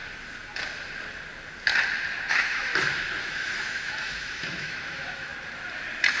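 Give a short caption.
Ice hockey play heard from beside the goal.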